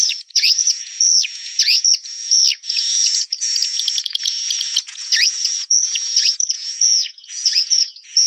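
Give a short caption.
Swiftlet lure call: a dense, unbroken chorus of rapid high chirps and twitters from edible-nest swiftlets. It is a recording played from swiftlet houses to draw the birds in to roost and nest.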